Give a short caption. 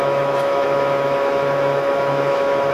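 A Campingaz 12 V thermoelectric cooler running on a battery.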